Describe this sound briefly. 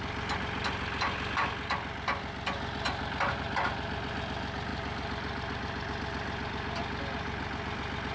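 New Holland Fiat 480 tractor's three-cylinder diesel idling steadily.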